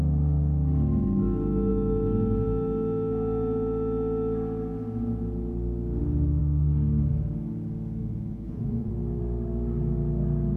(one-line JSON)
{"title": "Höchst, Frankfurt, Germany - organ practice", "date": "2012-09-06 14:58:00", "description": "organ practice for concert on the following Sunday, after the opening of EAST meets WEST", "latitude": "50.10", "longitude": "8.54", "altitude": "107", "timezone": "Europe/Berlin"}